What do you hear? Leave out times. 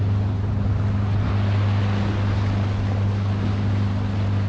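Small boat's motor running at a steady speed, a constant low hum, with wind on the microphone and water noise washing over it.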